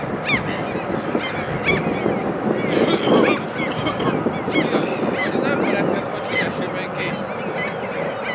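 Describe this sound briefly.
A flock of geese honking, many short calls repeated over and over.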